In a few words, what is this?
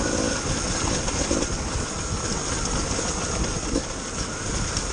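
motorcycle engine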